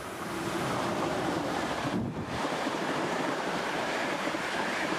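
Passenger train passing close by the station platform at speed: a steady rush of air and rolling noise from the cars, swelling over the first second as the front draws level and then holding loud, with wind buffeting the microphone.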